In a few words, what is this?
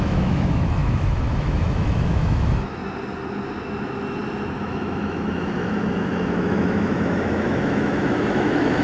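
lorry engine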